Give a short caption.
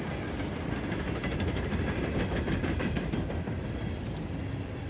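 Coal train hopper cars rolling past with a steady rumble of steel wheels on rail.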